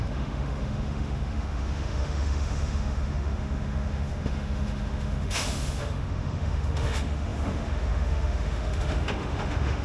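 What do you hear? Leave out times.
A heavy engine running with a steady low drone.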